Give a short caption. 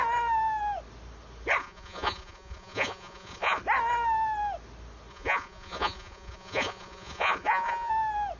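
Newborn puppies squeaking and whimpering in high, wavering cries.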